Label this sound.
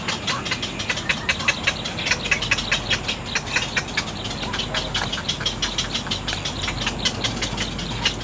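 animal calls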